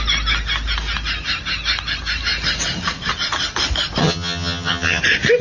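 Several young women laughing hard, a breathy, rapid giggling with little voice in it.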